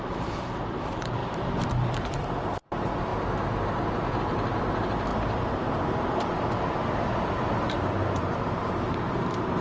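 Steady in-cabin road and engine noise of a Volkswagen cruising in freeway traffic at about 45 mph: a low rumble under tyre hiss. The sound drops out for an instant about two and a half seconds in.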